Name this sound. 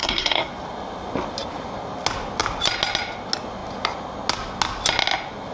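hammer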